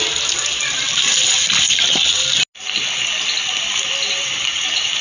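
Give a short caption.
Sliced onions frying in hot oil in a kadai: a steady sizzling hiss with scattered crackles and pops.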